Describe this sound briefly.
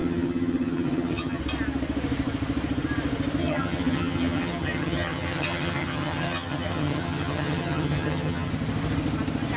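A steady low engine-like drone runs throughout, with scattered light metal clicks and scrapes of a spatula and fork on a flat steel roti griddle.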